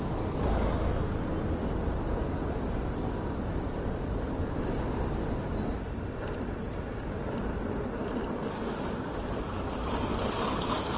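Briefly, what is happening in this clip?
Street traffic noise mixed with wind rumbling on the microphone of a moving rider.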